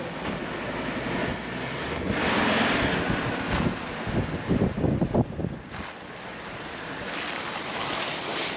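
Strong wind buffeting the microphone in gusts, heaviest about two and a half to five and a half seconds in, over the low rumble of a vehicle driving on a snowy road.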